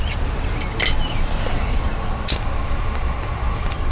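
Two small clicks about a second and a half apart, the second sharper and louder, from a tobacco pipe being handled and relit, over a faint steady background.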